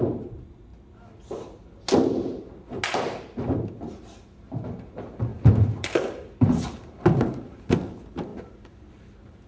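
A wushu athlete's landings, stomps and slaps during a Changquan form on a carpeted floor: about a dozen sharp thuds and smacks, irregularly spaced, each with a short room echo, falling away near the end.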